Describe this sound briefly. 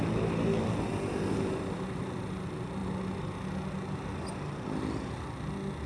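Motorcycle engine running at low speed, with road and wind noise.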